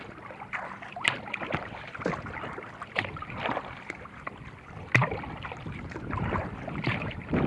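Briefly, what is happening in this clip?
Water splashing and lapping against a moving kayak's hull in choppy water in irregular bursts, with wind buffeting the microphone.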